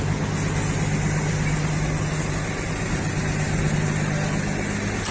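Slipway winch engine idling steadily, with one short sharp knock near the end.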